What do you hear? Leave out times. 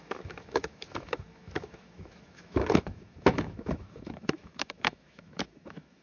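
Handling of a hard plastic power-drill carrying case: irregular clicks, knocks and rattles as the drill's cord is stuffed in and the lid is shut and latched.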